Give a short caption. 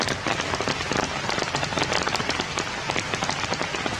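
Rain pattering steadily, a dense crackle of many small drops on leaves and wet ground.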